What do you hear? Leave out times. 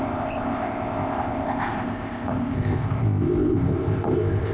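JR 201 series electric train heard from inside a motor car.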